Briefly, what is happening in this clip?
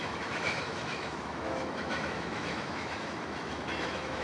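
A Union Pacific freight train passing with three diesel locomotives in the lead.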